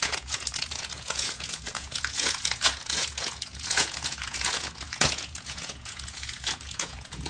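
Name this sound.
booster pack wrapper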